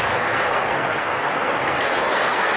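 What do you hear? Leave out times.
Small waves washing over a pebble beach.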